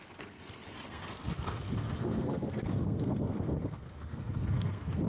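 Wind buffeting the microphone: a deep rushing noise that comes in gusts, growing much louder about one and a half seconds in.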